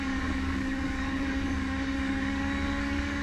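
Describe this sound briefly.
Honda CBR1000SP Fireblade's inline-four engine at hard throttle on track.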